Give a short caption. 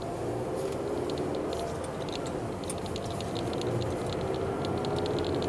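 A car's engine and tyre noise heard inside the cabin as it pulls away and gathers speed.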